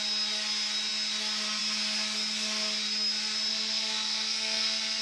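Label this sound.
electric drill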